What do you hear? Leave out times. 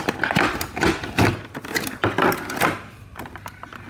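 Stiff clear plastic packaging tray crackling and clicking as a metal model airliner is pried out of it, in several spells.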